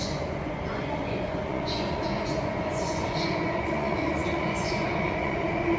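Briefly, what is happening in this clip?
An Alstom Metropolis C830C metro train running between stations, heard from inside the car.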